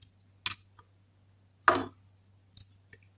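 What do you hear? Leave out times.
A spoon stirring chopped vegetables in a soup pot: sparse soft clicks and knocks against the pot.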